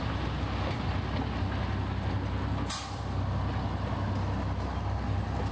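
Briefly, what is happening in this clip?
A narrow-gauge diesel locomotive and its passenger carriages roll past with a deep, steady rumble and rattle of wheels on track.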